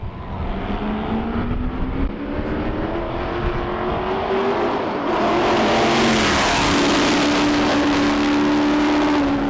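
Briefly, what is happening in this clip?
Formula 5000 racing cars with 5-litre V8 engines accelerating hard past at full throttle, one after another. Each engine note climbs and drops back at every upshift as the car goes up through the gears, with several loud pass-bys.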